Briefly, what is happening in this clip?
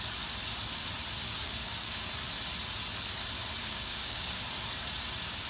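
Kitchen faucet running a steady stream of hot water into the sink while hands are rubbed and rinsed under it.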